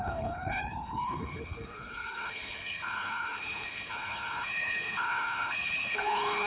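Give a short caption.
Several fire engine sirens sounding together.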